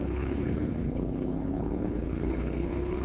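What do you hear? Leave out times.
Royal Enfield Interceptor 650's parallel-twin engine through an aftermarket AEW TE 101 exhaust, being ridden.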